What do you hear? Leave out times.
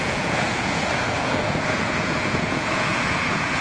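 Boeing 737 jet engines running at taxi power: a steady roar with a faint high whine.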